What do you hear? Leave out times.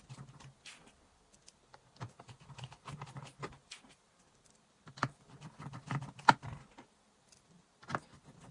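Small screws being turned with a hand screwdriver into the frame of a LAUNCH X431 PRO3S+ scan tablet.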